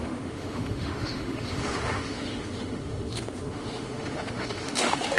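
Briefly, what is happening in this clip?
Steady low outdoor rumble of wind and water at a riverbank, with a faint steady hum and small handling sounds.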